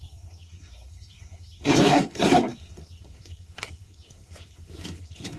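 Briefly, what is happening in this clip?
Outdoor background of steady high chirping with fast faint ticking, broken by a few loud short rustling noises.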